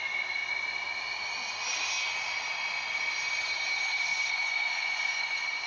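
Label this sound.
jet engine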